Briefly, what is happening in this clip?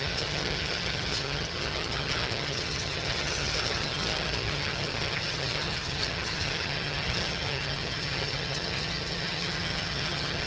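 Freight train of covered hopper cars rolling past close by: the steady roar of steel wheels on the rails, with faint clicks and a thin high steady tone on top.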